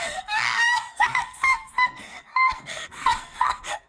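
A woman laughing in a run of short, high-pitched giggles, several a second.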